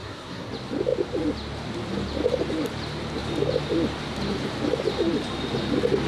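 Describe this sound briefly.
Bird calls.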